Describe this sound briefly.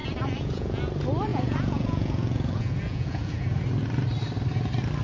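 Busy street-market ambience: motorbike engines running past on the road under steady background chatter of voices.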